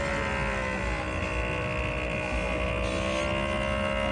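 Small step-through moped engine running steadily as the moped rolls slowly past close by.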